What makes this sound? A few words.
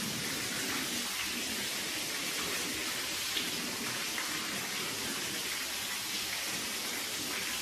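water spray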